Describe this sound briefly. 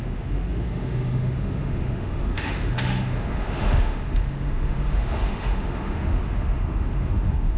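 Car driving slowly through city traffic, heard from inside the cabin: a steady low engine and road rumble.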